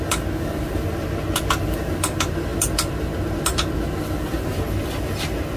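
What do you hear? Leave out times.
Push buttons on a 946C hot plate's temperature controller clicking, about nine quick presses, mostly in pairs, as the set temperature is stepped up by a few degrees. A steady low hum runs underneath.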